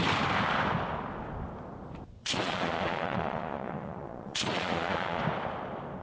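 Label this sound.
rifle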